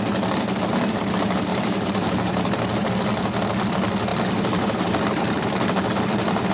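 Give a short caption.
Drag racing funny car's engine idling steadily, with no revving.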